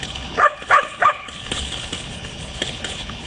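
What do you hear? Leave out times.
A dog barking at a bite-training decoy.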